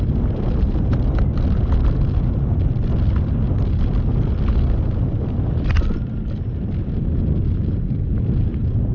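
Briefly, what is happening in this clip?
Wind buffeting the microphone of a handlebar-mounted action camera on a bicycle riding fast over a rough dirt track, with scattered clicks and rattles from the bike and tyres on the uneven ground.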